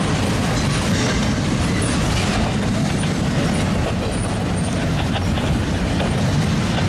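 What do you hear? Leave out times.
Freight train cars rolling steadily past, a continuous loud rumble with the clickety-clack of wheels over the rail joints.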